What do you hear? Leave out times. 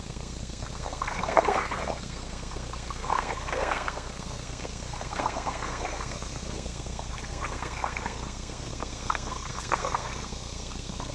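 Kayak paddle strokes in calm lake water: the blade dipping and splashing.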